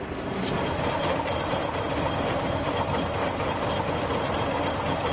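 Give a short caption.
Diesel engine of a TU2 narrow-gauge locomotive running steadily.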